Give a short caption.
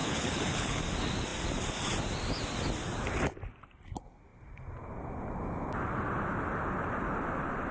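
Whitewater rapids rushing loudly around a kayak as it runs them.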